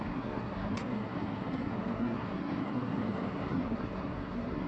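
Steady road and engine noise of a car driving at a constant speed, heard inside the cabin, with a low, even hum underneath.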